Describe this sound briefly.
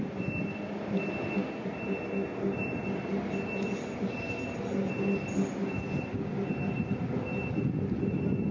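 ÖBB Taurus electric locomotive running with its train, a steady hum of several low tones over rail noise.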